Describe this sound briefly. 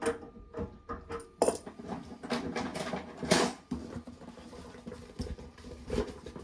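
An adjustable spanner and other metal hand tools clinking and knocking as they are worked on a radiator valve and set down, an irregular run of clicks with a few louder clanks spread through.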